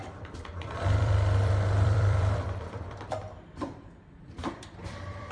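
CNC bar-tacking sewing machine running for about a second and a half, stitching a tuft through a thick cushion. Several sharp clicks come before and after the stitching run.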